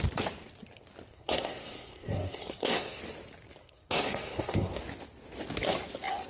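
Footsteps crunching through dry leaf litter and snapping dead sticks and stalks, in irregular bursts of crackling and snaps, with a short lull about three and a half seconds in.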